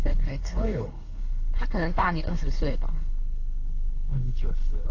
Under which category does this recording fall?
Soundscapes > Urban